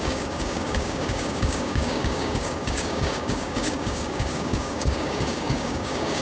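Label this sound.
hand handling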